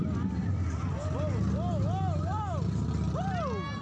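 Busy city street: a steady low traffic rumble with voices from the crowd, people talking and calling out close by, one loud call near the end.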